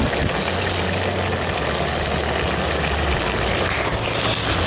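Camping stove burner hissing steadily under a steaming, simmering pot of food. There is a brief knock right at the start and a couple of light clicks later on.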